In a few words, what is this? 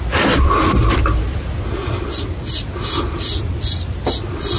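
safety razor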